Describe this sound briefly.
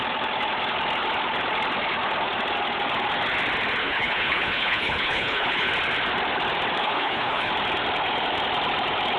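1937 Case CC tractor's four-cylinder engine running steadily under load as the tractor pulls a weighted sled at a crawl.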